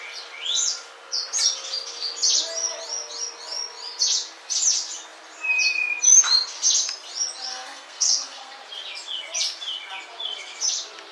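Songbirds chirping and twittering: a dense, fast run of short high chirps and trills, broken twice (about midway and near the end) by a clear short whistled note.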